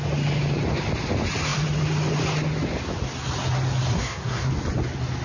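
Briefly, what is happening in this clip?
Tour boat's motor running steadily under way, with wind buffeting the microphone and water noise.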